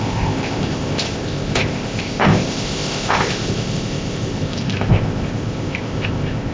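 Close-up chewing of food, with scattered sharp clicks and taps, loudest about two seconds in, as wooden chopsticks pick through beef in a plastic takeout tray. Under it runs a low steady hum.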